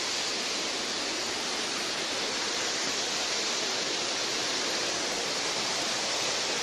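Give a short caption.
Tirathgarh waterfall pouring down stepped rock ledges into churning white water: a steady rush of falling water.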